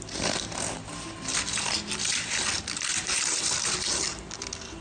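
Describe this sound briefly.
A soft black sesame swirl bread loaf torn apart by hand: a run of crackly tearing and crinkling sounds as the crust and crumb pull open.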